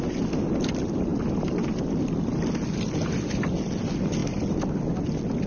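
Steady wind rumble on the microphone over water washing against a small outrigger boat, with a few faint clicks from the net being hauled in by hand.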